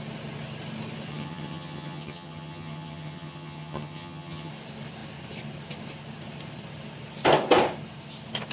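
A steady low machine hum with light scattered clicks of tools on metal engine parts, then two loud, short rubbing knocks close to the microphone about seven and a half seconds in, followed by a few sharp clicks.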